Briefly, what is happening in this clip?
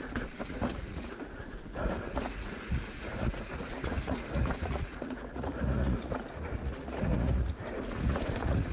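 Mountain bike ridden along a rocky singletrack trail: tyres rolling over dirt and stones and the bike rattling and knocking over bumps in an uneven clatter.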